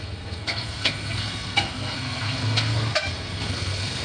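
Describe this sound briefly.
Eggs sizzling on a large flat street-food griddle while a metal spatula scrapes across it and scrambles them.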